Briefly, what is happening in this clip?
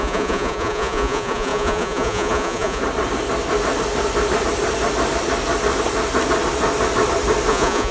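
Narrow-gauge steam locomotive working with a train, its steam exhaust hissing and rumbling, growing steadily louder as it approaches.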